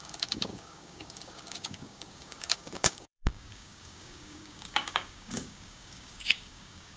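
Scattered light clicks and clinks of small metal parts and tools being handled at a watchmaker's bench. A short sharp thump about three seconds in is the loudest sound.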